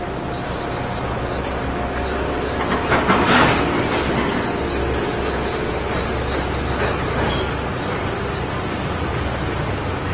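Rapid high-pitched chirping: a steady run of short, evenly spaced pulses that stops about eight and a half seconds in, over a low steady hum. A brief rushing noise about two and a half seconds in is the loudest moment.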